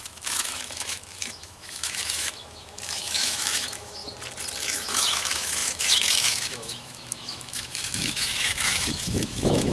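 A thin-set-coated protective covering sheet being peeled off flexible stone veneer, crinkling and tearing in irregular rasps. A louder low rumble comes near the end.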